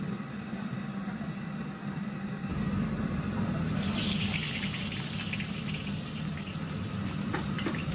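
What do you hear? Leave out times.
Commercial gas wok burner running steadily under a steel wok.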